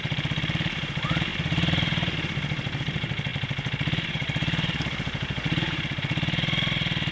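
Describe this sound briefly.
A vehicle engine running steadily while driving through a flooded street, with traffic and water splashing swelling and fading several times.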